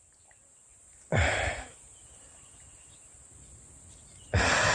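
Two short, forceful exhalations from a man straining to pull an eel from its burrow, about three seconds apart, over a faint steady hiss.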